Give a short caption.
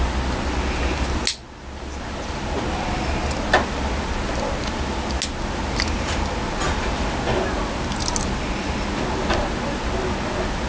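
Sharp metallic clicks of a Victorinox Climber Swiss Army knife's tools being opened and closed, the blades and implements snapping against their backsprings.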